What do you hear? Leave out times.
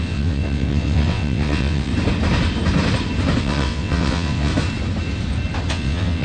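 Freight train's open-top hopper cars rolling past at close range: a steady deep rumble with continuous clattering of steel wheels over the track, and a faint thin squeal that comes and goes.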